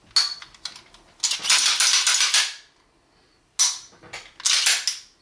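Steel 1911 pistol being handled: a few sharp metallic clicks about half a second in, then longer rasping, sliding metal noises, one from about one and a half seconds in and two close together near the end, the first of those starting with a sharp click.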